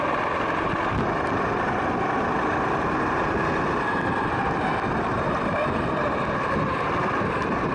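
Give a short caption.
Go-kart engine running steadily under throttle, heard from an onboard camera.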